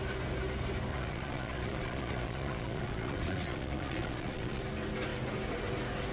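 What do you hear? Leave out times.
Steady mechanical drone of a car transporter's engine and winch as the winch drags a car up the steel bed.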